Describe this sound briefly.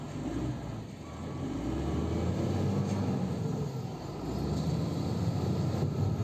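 LiuGong 856 wheel loader's diesel engine working through a load cycle.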